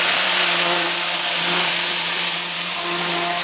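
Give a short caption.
High-pressure water jet from a hydro-jetting lance hissing steadily against a fibreglass boat hull, over the constant low hum of the pressure-washing machine.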